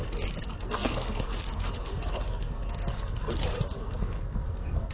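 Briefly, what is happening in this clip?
Spinning reel being cranked against a hooked carp, its gears whirring and clicking in repeated spells.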